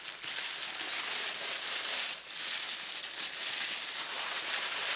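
Packing paper rustling and crinkling loudly as a purse is unwrapped and pulled out of it, with a brief lull about halfway through.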